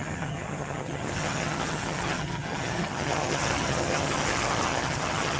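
Turbulent muddy floodwater rushing and churning into whirlpools, a loud steady rush. Wind buffets the microphone in uneven low thumps.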